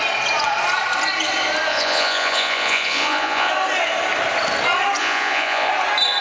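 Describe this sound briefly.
Basketball being dribbled and bounced on a hardwood court during live play in a large indoor hall, under players' shouts and crowd voices.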